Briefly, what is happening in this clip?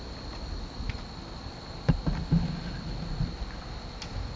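Storm-damaged old wooden barn's timber frame straining.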